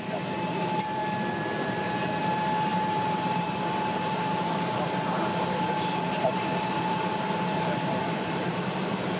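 Cabin noise of a Bombardier Dash 8-100 on the ground, with its turboprop engine running just outside the window: a steady drone with an even, high whine.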